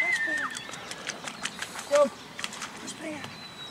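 A dog giving a few short, faint whines: one about two seconds in and a fainter, lower one a second later.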